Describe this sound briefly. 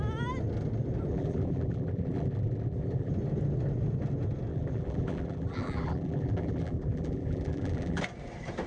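Bobsled roller coaster train running at speed through its trough, a loud steady rumble of wheels on the track.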